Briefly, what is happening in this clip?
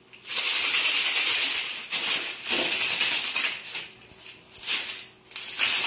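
Paper rustling and crinkling in repeated bursts as a cat paws and scratches at a stack of papers on a desk.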